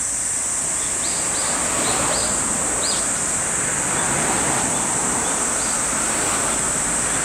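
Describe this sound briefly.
A steady, high-pitched drone of insects.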